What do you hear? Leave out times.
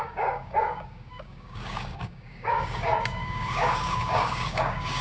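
A dog barking.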